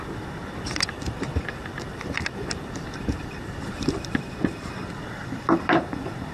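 Kittens scuffling and pouncing on a woven rug: scattered soft taps and scrapes, with two louder thumps close together about six seconds in.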